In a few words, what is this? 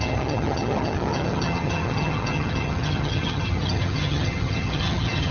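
freight train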